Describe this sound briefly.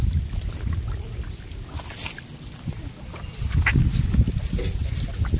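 Many fish thrashing and flopping in shallow muddy water, making a scatter of small splashes and slaps.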